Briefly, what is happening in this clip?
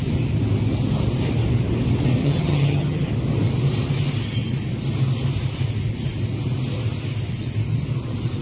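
Freight cars of a Union Pacific manifest train rolling past close by: a steady low rumble of steel wheels on the rails.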